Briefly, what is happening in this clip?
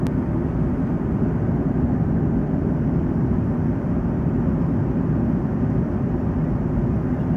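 Jet airliner cabin noise in flight: the steady low drone of the engines and the air rushing past the fuselage, heard from a window seat, without change throughout.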